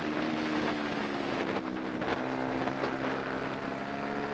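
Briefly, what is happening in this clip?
Single-cylinder 125 cc four-stroke race motorcycle engine heard from an onboard camera, revving up and dropping back through the gears as it laps the track.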